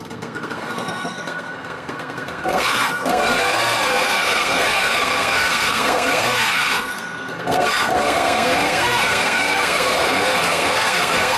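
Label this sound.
chainsaw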